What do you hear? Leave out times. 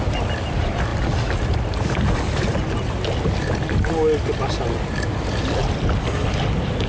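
Wind rumbling on the microphone over water slapping against a small boat's hull on choppy water.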